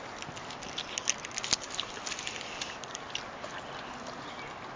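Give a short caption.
Foil wrapper crinkling as it is peeled off a small chocolate egg.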